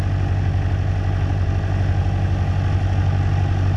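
Cessna 172SP's four-cylinder Lycoming engine and propeller running steadily at low taxi power, heard inside the cabin.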